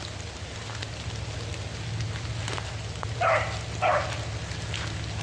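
Walking through wet woodland undergrowth: wet leaves and stems rustling and swishing, with scattered small ticks and drips. Two short, louder sounds come close together about halfway through.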